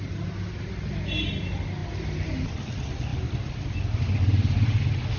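Wind buffeting the microphone: an uneven low rumble that swells into a stronger gust about three and a half seconds in. A brief high chirp sounds about a second in.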